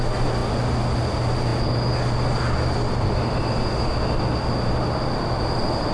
Cra., Medellín, Belén, Medellín, Antioquia, Colombia - Noche
Un parqueadero casi sin vehículos, podría ser porque los dueños de estos bienes se encuentran
horrorizados por el mugre y suciedad que causa la caída de material orgánico por parte del bosque
que se encuentra al lado izquierdo de la foto.